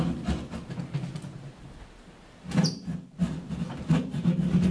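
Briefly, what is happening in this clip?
Drywall keyhole saw cutting through a gypsum drywall panel along knife-scored lines: fast rasping back-and-forth strokes in four long bouts with short pauses between them.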